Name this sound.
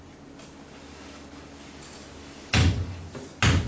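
thud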